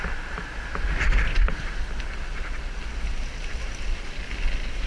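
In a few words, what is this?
mini bike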